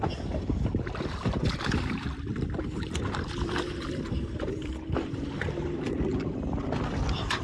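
Wind buffeting the microphone on a boat at sea, over the low steady hum of the boat's motor. A few sharp clicks sound about seven seconds in.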